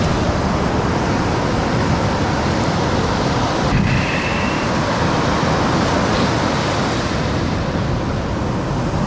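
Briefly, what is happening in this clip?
Steady rushing noise with no clear events.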